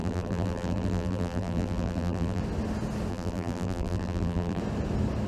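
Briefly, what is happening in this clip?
Wind rushing over a helmet-mounted microphone while riding at speed, over the steady hum of the Honda GTR150's single-cylinder engine holding one pitch.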